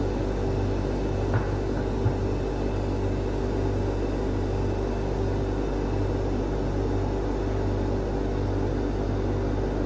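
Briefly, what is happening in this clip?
The powered-up SCM Tech Z25 Plus CNC overhead router's machinery runs with a steady hum and rushing air noise while the head stands idle.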